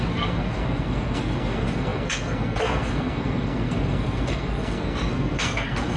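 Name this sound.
kitchen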